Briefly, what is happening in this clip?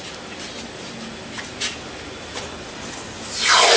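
Painter's tape being handled.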